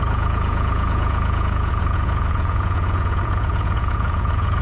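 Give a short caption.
Farm tractor's diesel engine running steadily as the tractor drives along a muddy farm track.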